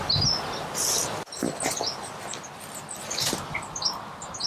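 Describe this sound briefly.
Small birds chirping over and over, many quick high chirps.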